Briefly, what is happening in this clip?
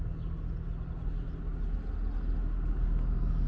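Road traffic passing close by.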